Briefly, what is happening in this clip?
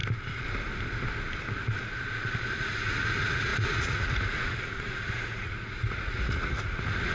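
Jones Hovercraft 152 snowboard carving on groomed snow: the edge scrapes and hisses over the snow while wind buffets the camera's microphone with low thumps.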